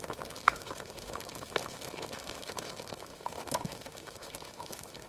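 Stew simmering in a cast-iron potjie pot, bubbling quietly with many small scattered pops and plops.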